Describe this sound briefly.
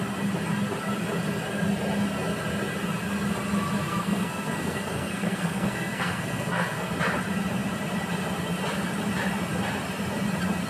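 Gulab jamun dough-ball forming machine running with a steady low mechanical drone as it extrudes dough balls onto its conveyor belt.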